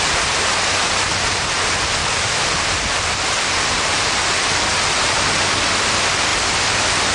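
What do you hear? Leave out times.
Heavy rain mixed with hail pouring down, a loud, dense, steady hiss.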